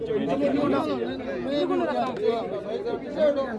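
Several men talking over one another in a close crowd: overlapping chatter with no single clear voice.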